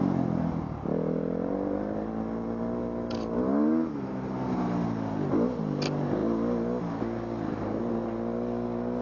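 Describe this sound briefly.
Dirt bike engine running under load on a trail ride, its pitch rising and falling over and over as the throttle is opened and rolled off, with a few short dips.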